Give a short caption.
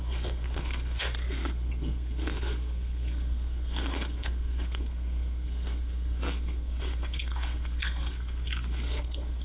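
Close-up chewing and crunching of Reese's Puffs corn-puff cereal, eaten spoonful by spoonful, with a few sharp clicks of the metal spoon against the bowl. A steady low hum runs underneath.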